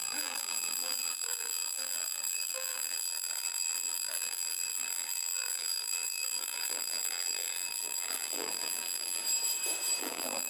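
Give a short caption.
A steady high-pitched whining tone with overtones that starts and cuts off abruptly, over faint voices and a few knocks.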